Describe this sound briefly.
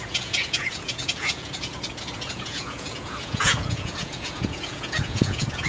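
Birds chattering: a fast, continuous run of clicks mixed with short chirps.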